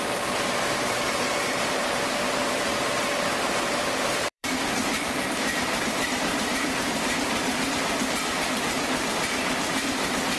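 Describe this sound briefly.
Vintage stationary steam and oil engines running in a hall: a dense, steady mechanical clatter and hiss with faint steady hums. It is broken by five short dropouts, and the hum shifts in pitch from one stretch to the next.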